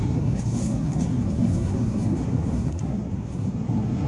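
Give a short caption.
Airbus A380 cabin noise in flight, heard from a window seat: the engines and the airflow over the fuselage make a steady, deep rumbling roar.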